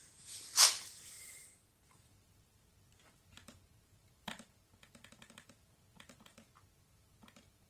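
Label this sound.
laptop touchpad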